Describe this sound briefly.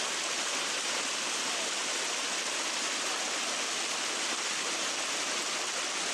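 Small waterfall cascading through a narrow rock chute.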